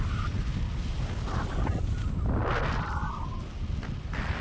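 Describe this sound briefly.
Wind rushing over the camera's microphone in flight on a tandem paraglider: a steady low rumble.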